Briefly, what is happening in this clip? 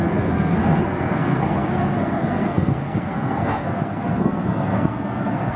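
Scania K280UB city bus with its DC09 five-cylinder diesel engine pulling away up a slope, its steady engine sound slowly fading as it moves off.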